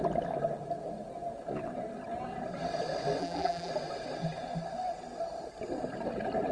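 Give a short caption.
Scuba diver breathing through a regulator underwater.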